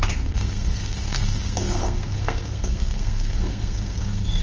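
Shredded cabbage and capsicum sizzling as they fry in hot oil in a kadhai, with a few sharp clicks of a steel ladle against the pan.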